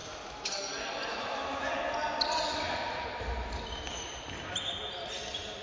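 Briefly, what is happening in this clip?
Indoor futsal play in an echoing sports hall: a ball being kicked and bouncing on the hard floor.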